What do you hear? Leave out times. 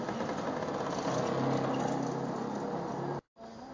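A car driving over cobblestones, heard from inside the cabin.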